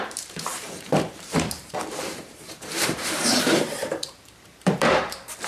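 Cardboard shipping box being handled and opened after its packing tape is cut: a few sharp knocks and thuds of the box and flaps, with scraping and rustling of cardboard between.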